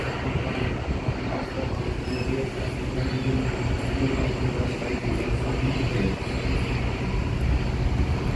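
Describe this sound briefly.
DB class 442 (Talent 2) electric multiple unit running along the station tracks, its wheels rumbling on the rails.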